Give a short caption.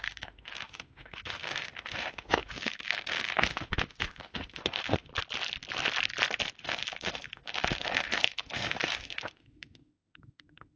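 Clear plastic zip pouches holding baby bibs crinkling as hands handle and turn them over, in long crackly stretches.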